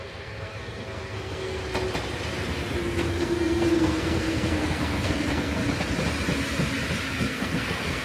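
Sangi Railway yellow-and-orange electric multiple-unit train passing close by, wheels clattering on the rails. It grows louder to a peak about three and a half seconds in, and a motor whine slides steadily lower in pitch as the train goes by.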